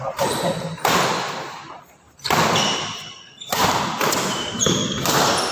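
Badminton rally: rackets smacking the shuttlecock about once a second, each hit echoing in the hall, with short high squeaks from players' shoes on the wooden court between hits.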